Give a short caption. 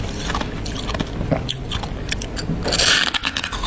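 Built-up freezer frost being squeezed and crushed by hand, squeaky crunches coming in irregular runs, some of them louder.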